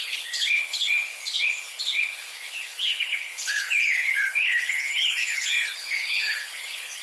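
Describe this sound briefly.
Many small birds chirping and calling at once, a dense, overlapping chorus of short high notes and trills, over a faint steady high hiss.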